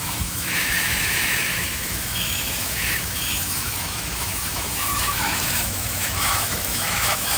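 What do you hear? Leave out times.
Garden hose spray nozzle rinsing a motorcycle, a steady hiss of water spattering on the bike, with short animal calls in the background.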